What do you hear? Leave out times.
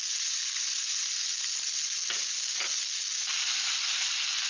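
Meat and vegetables sizzling loudly in a hot nonstick frying pan, a dense steady frying hiss, with a few clicks of the spatula stirring.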